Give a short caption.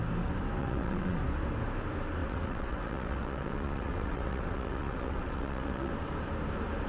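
Inside a moving city bus: engine running under a steady rumble of road noise.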